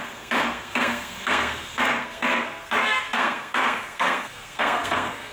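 Hammering: about a dozen sharp blows, roughly two a second, each ringing briefly and fading, stopping about five seconds in.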